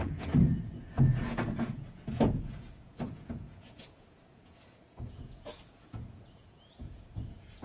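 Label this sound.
hammer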